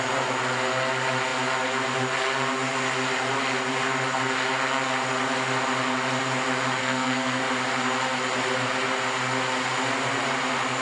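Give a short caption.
SkyDrive SD-03 eVTOL hovering on its electric propellers: a steady multi-tone hum over a rush of air.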